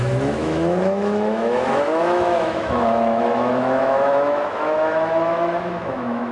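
BMW E46 M3's S54 straight-six, fitted with Evosport headers and a Supersprint Race exhaust, accelerating hard as it pulls away. The revs climb, drop at an upshift about three seconds in, climb again and drop at a second shift near the end, and the sound slowly fades.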